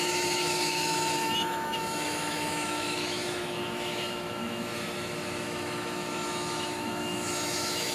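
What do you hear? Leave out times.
AXYZ 4012 CNC router running: a steady multi-tone machine whine from the spindle and drives, with a hiss from the bit cutting a white sheet that swells louder in a few stretches.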